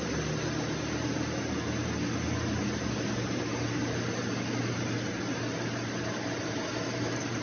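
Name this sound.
lathe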